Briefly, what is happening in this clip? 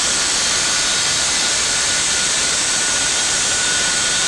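Vacuum cleaner running as dust extraction beside a DIY CNC milling machine whose spindle is cutting a pocket into a pine board: a loud, even rush of air with a faint high whine over it.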